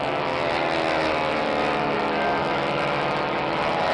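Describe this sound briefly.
Radial engines of T-6 Texan trainers in aerobatic flight, their Pratt & Whitney R-1340 nine-cylinder radials and propellers droning steadily. The pitch slides down and back up several times as the aircraft pass and turn.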